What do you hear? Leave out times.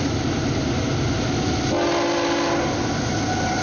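An approaching CSX freight train led by diesel locomotives, its horn sounding over the engines' rumble and the wheel noise.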